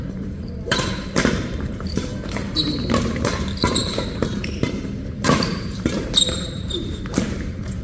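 Badminton rackets hitting a shuttlecock during a doubles rally, a string of sharp smacks at irregular intervals of roughly half a second to a second. Short high squeaks from players' shoes on the court floor come between the hits.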